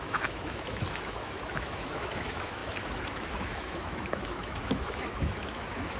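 Shallow mountain creek flowing and trickling faintly, an even water hiss with a few small ticks.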